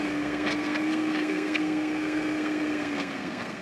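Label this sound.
backhoe engine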